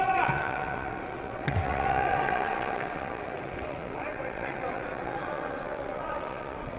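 Echoing sports-hall background of indistinct voices, with a brief falling call near the start and a single sharp thump about one and a half seconds in.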